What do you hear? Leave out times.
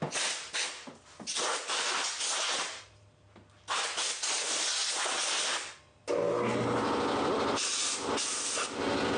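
Compressed air hissing from a hand blow gun in a series of short blasts, blowing off a freshly degreased engine cylinder block.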